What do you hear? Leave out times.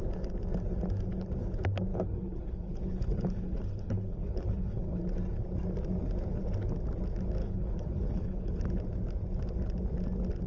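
Steady rumble of a cyclocross bike being ridden hard over rough off-road ground: tyre noise and frame rattle.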